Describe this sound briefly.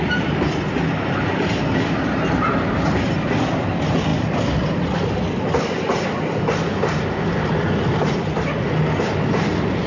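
Freight wagons, tank cars and covered wagons, rolling slowly past close by, with the wheels clacking irregularly over the rail joints over a steady rumble.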